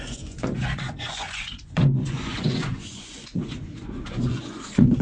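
Handling noise of a solar panel being moved by hand: its aluminium frame and cables rubbing and scraping, with a few dull knocks about one and a half, two and a half, four and four and a half seconds in.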